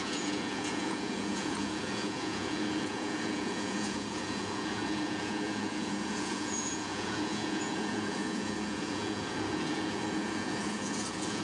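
Freight train tank cars rolling past: steady, unbroken rumble and clatter of steel wheels on the rails, with a low steady hum beneath.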